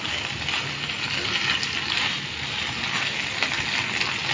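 Hilsa pieces in a thick yogurt masala sizzling in a nonstick frying pan, with a silicone spatula stirring and turning the fish through the sauce. The sizzle swells and fades unevenly.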